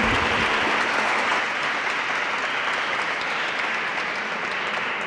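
Audience applauding, a steady round of clapping that eases off slightly near the end.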